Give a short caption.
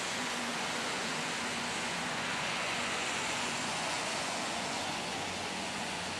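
City bus diesel engine running as the bus pulls away close by, over steady road traffic noise.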